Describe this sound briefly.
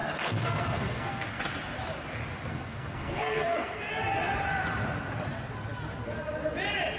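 Ice hockey game in an echoing indoor rink: voices calling and shouting across the ice.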